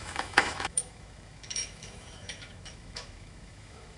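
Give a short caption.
Steel pushrods being dropped through the heads into the lifters of a Chevy 350 small-block: scattered light metallic clicks and taps, some with a brief high ring.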